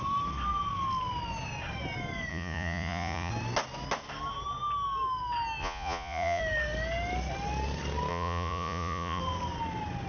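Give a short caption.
Police motorcycle siren wailing.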